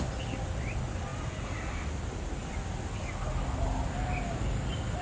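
Outdoor ambience of scattered faint bird chirps over a steady low rumble, with a single sharp click shortly after the start.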